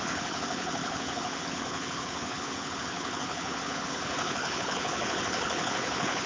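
Yanmar TF105R single-cylinder diesel engine running steadily, belt-driving an air compressor pump on test. It grows slightly louder in the second half.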